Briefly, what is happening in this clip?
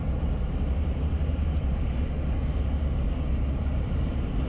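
Steady low rumble of a car's engine and tyres on the road, heard from inside the cabin while driving.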